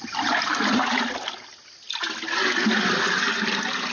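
Fertilizer solution scooped up and poured back into a tub of water with a plastic scoop: a splashing stream of liquid, in two pours with a short pause about two seconds in. The stirring is dissolving granular fertilizer that has not yet fully melted into the water.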